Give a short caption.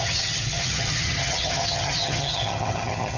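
AC 115 V high-pressure diaphragm water pump running with a steady, rapidly pulsing hum as it pumps water into a steam boiler that is under pressure.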